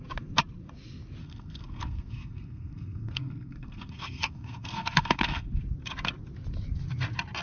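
Hands working a plastic Flume water-meter sensor and its strap into place against a water meter: scraping and rubbing with scattered sharp clicks and rattles, busiest about five and a half seconds in.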